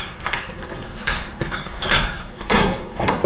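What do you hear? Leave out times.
Irregular clunks and knocks of tools and metal car parts being handled while a wrecked Tesla Model S is dismantled, about half a dozen in all.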